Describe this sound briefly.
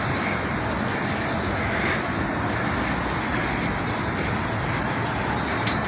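Steady downtown street noise: a continuous hum of traffic.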